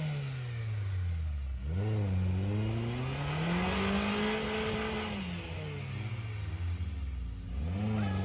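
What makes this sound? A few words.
car engine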